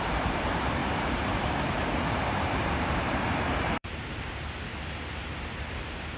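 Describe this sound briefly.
Small river rushing over low stone weirs.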